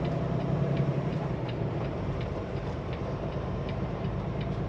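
Heavily loaded semi-truck's diesel engine heard from inside the cab while driving off, a steady low drone that eases off about two seconds in. A light ticking repeats about three times a second.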